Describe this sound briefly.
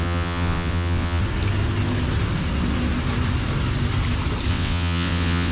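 Small canal tour boat's motor running with a steady low hum as the boat moves along, over a rushing, splashing wash of water from the channel and a waterfall in the rockwork.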